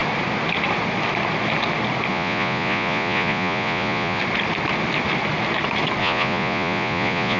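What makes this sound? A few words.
stream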